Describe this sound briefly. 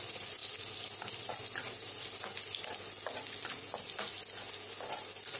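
Sliced garlic sizzling and crackling in hot oil in a stainless steel wok.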